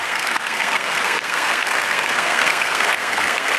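Audience applauding, many hands clapping steadily; it swells a little in the first second, then holds.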